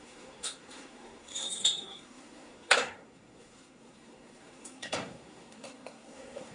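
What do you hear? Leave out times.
Stick (arc) welding on steel.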